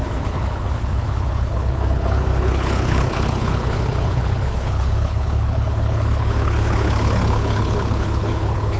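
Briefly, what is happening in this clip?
Vintage tractors driving past one after another, their engines running with a steady low drone. The sound swells and fades several times as each tractor passes.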